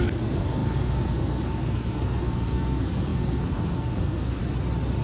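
Airliner cabin noise: a steady low rumble of engines and airflow, with a faint steady whine above it.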